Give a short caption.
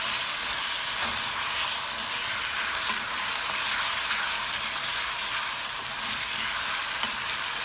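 Creole liver gravy sizzling and bubbling in a metal pot while it is stirred with a wooden spoon.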